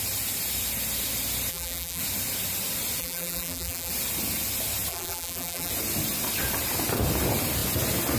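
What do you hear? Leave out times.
Iron ore sliding out of a tipping haul truck's dump body into a crusher hopper.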